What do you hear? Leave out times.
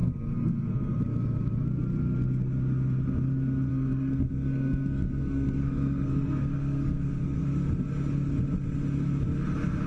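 Scarab speedboat's engine running steadily under way, over a low rush of wind and water.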